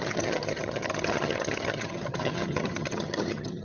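Crinkly Ruffles chip bag rustling and crackling as a hand rummages inside it for chips.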